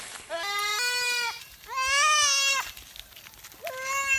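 A goat bleating four times in short wavering cries, distress calls as it is seized by a Komodo dragon.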